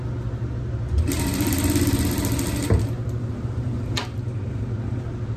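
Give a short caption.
Industrial straight-stitch sewing machine: a steady low hum.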